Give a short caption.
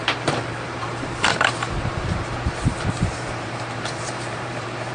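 A fan running steadily on low.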